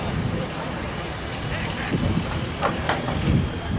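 Wind on the microphone, with distant voices of players and spectators on an open field. A few sharp clicks come about two and a half to three seconds in, and a thin high steady tone starts at about the same time.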